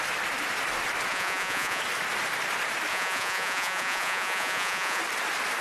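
Concert-hall audience applauding, a steady, even wash of clapping that swells in during the first moment and holds level throughout.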